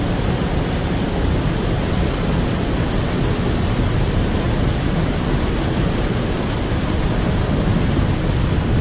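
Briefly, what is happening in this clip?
Steady rushing of the Alcantara River's small cascades spilling over rocks into the pools of its gorge.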